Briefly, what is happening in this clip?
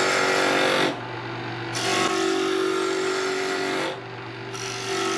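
Harbor Freight 10 x 18 benchtop mini wood lathe spinning a wooden blank between centers while a hand-held turning tool rounds it off.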